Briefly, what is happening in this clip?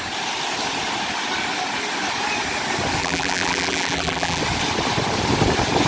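Ocean surf breaking and washing on a beach, with wind buffeting the microphone.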